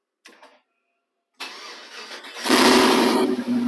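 LS-swapped squarebody Chevy truck's V8 being started: the starter cranks for about a second, then the engine catches with a loud flare of revs and eases back into a steady idle.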